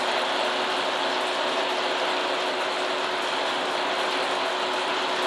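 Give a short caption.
Induma horizontal milling machine running at its slowest spindle speed under power feed, a single-tooth hand-ground high-speed-steel cutter cutting a tooth into solid brass. A steady, even machine noise with a constant hum.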